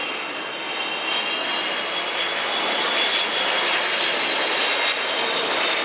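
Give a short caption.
Airbus A330-200 on final approach passing low overhead: its Pratt & Whitney PW4168A turbofans give a broad jet roar with a high fan whine.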